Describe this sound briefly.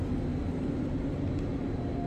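A loud, steady mechanical running noise, heavy in the low end.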